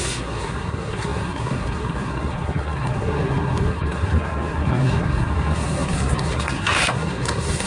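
Mitsubishi Triton pickup's 2.4-litre turbodiesel four-cylinder running at low speed, heard from inside the cab as the truck rolls slowly over dirt: a steady low drone. A light knock about four seconds in and a brief rustle near the end.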